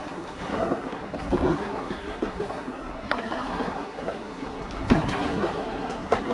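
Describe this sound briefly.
Kayak paddle strokes in river water.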